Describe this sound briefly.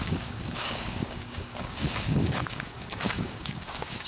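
Close scuffing and rustling on gravel while a black dog is petted.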